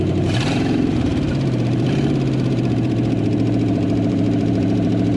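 1963.5 Ford Galaxie 500's 390 FE V8 engine running. About half a second in the revs rise with a short rush of noise, and it then holds a steady, faster idle.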